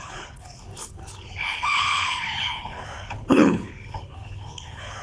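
A rooster crowing, one call of about a second near the middle, followed shortly after by a brief, louder sound that falls in pitch.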